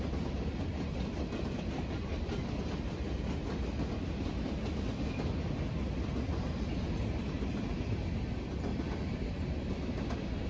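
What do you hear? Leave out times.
Empty covered hopper cars of a CN freight train rolling past, a steady rumble with the clickety-clack of steel wheels over the rail joints.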